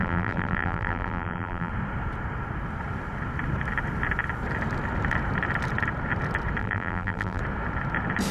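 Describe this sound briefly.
Motorcycle riding noise: wind rushing over the helmet-mounted microphone, with the engine running underneath.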